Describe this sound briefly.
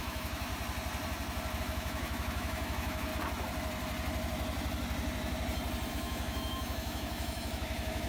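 Vertical sawmill band saw running steadily while cutting mahogany, its drive giving an even, engine-like drone.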